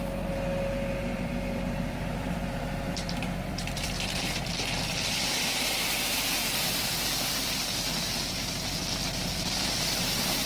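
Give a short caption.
A small tracked dumper's engine runs steadily as its raised hopper tips.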